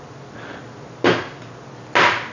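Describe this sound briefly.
Two jars of ink set down one after the other on a desk.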